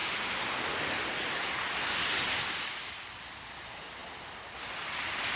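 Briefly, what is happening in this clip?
Small waves breaking and washing up a sandy beach.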